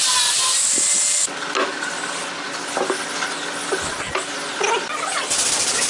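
Angle grinder with a sanding disc whining as it sands a wooden block, cutting off abruptly about a second in. Then a sharp knock and several lighter knocks of wood on the workbench, and about a second of rasping noise near the end.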